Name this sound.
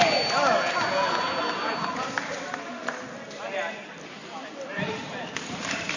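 fencing bout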